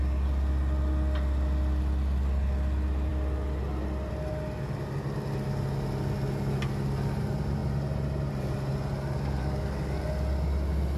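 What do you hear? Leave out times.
Caterpillar hydraulic excavator's diesel engine running steadily while it digs and loads dirt into a dump truck.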